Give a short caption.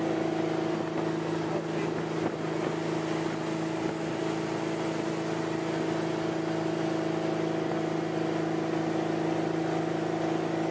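Tow boat's engine running at steady cruising speed, an unchanging drone, over a constant rush of water and air noise.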